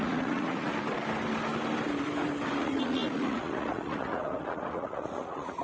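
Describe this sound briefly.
Yamaha motorcycle engine running under way at low town speed, its note rising and falling with the throttle over wind and road noise.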